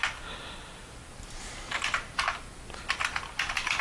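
Typing on a computer keyboard: quick runs of key clicks, with a pause of over a second near the start before several more short runs.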